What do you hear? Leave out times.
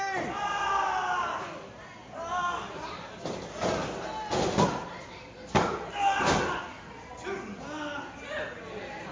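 Wrestling ring action.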